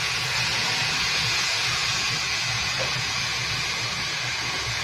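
Rice in ghee sizzling and steaming in a hot frying pan: a steady hiss.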